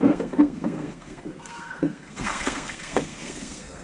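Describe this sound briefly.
Scattered knocks and bumps of a paddle and a racing kayak being handled on a modular plastic floating dock.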